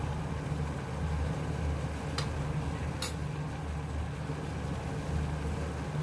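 A pot of water at a rolling boil on a gas burner: a steady low rumble with bubbling. Two short sharp clicks come about a second apart near the middle.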